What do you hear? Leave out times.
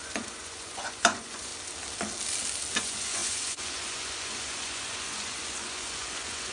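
Hot mustard oil sizzling in an aluminium frying pan.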